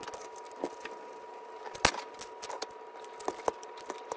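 Small scattered clicks and taps of a screwdriver and fingers working the plastic gearbox access panel off an RC car's chassis, with one sharper click about two seconds in. A faint steady hum runs under it.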